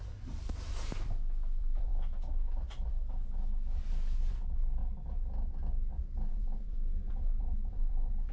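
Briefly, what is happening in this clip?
Steady low rumble inside a moving gondola cabin riding the cable.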